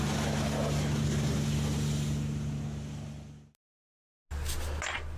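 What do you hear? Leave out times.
Pressure washer running.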